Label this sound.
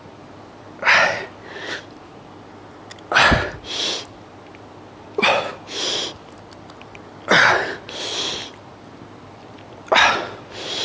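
breathing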